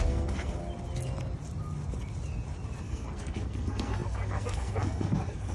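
A dog whines briefly at the start, then small clicks and scuffs follow as it mouths and noses a chewed ball with a stick stuck in it, with one louder knock near the end.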